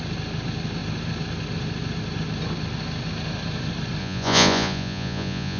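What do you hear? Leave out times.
Ford Transit 2.2 diesel engine idling steadily, with a steady high-pitched whine, its turbocharger failing with excessive shaft play.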